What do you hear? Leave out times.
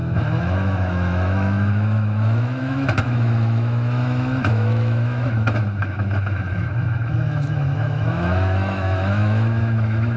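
Ford Fiesta Cosworth touring car's engine heard from inside the cabin under race load, its pitch climbing and dropping over and over as it is driven through the gears and corners. A few sharp clicks cut through now and then.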